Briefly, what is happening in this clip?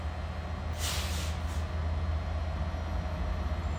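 Street traffic: a steady low rumble of passing vehicles.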